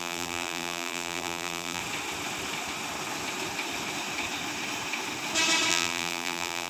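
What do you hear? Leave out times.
Truck engine idling steadily.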